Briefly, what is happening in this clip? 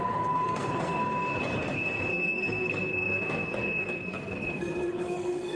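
Freight cars of a long CN manifest train rolling past with a rumbling clatter of wheels over the rails and long wheel squeals.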